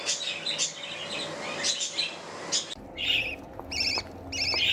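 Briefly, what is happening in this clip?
Budgerigars chirping and chattering continuously.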